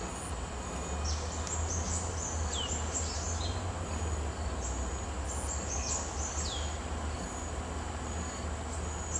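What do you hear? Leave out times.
Outdoor nature ambience.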